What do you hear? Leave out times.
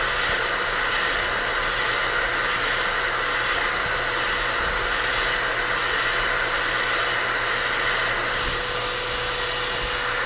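Hot air rework station blowing a steady stream of air, a constant hiss with a steady hum under it, as it heats a NAND flash chip on an iPhone XR logic board to melt the solder for the chip's removal.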